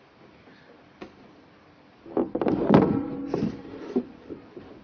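Handling noise as a cord is tied into a knot against a tabletop and rod: a faint click about a second in, then a close cluster of knocks and rubbing with a brief squeak, loudest about three seconds in.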